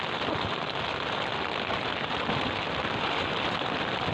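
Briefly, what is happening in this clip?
Steady rain falling on a clear plastic sheet stretched close overhead: a dense, even patter of countless drops hitting the plastic.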